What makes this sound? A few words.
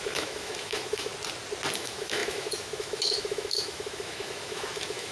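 cat claws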